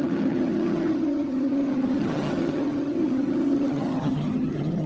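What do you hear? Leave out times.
Aston Martin V12 Zagato GT3's V12 engine through its Quicksilver exhaust, moving at low speed. The note rises and falls.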